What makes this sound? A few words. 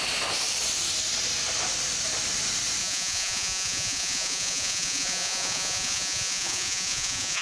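fork assembly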